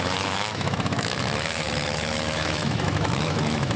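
Engines of several small stock compact demolition derby cars running and revving at once, their overlapping engine notes rising and falling.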